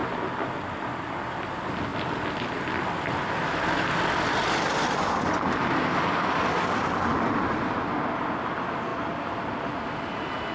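Road traffic crossing the level crossing, loudest as a car passes about four and a half to six and a half seconds in. Near the end the crossing's warning bells start ringing steadily as the red lights come on, signalling that a train is approaching.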